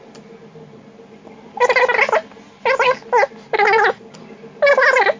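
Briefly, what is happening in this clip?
A cat meowing repeatedly.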